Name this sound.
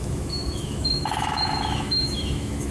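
songbird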